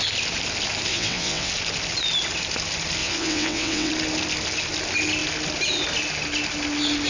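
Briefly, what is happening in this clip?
Outdoor ambience at a bird pond: many short, high chirps from birds calling on and off throughout.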